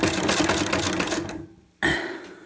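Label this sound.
sewing machine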